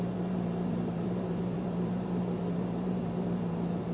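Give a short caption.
Room background noise: a steady low hum under an even hiss, unchanging throughout.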